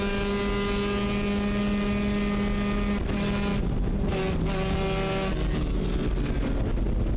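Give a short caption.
Race car engine heard from inside the cockpit, running hard on track.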